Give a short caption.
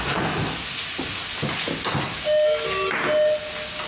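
Cooking in a pan.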